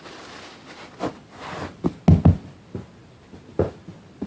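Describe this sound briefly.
Pet skunk stomping its front feet on carpet in play: irregular thumps.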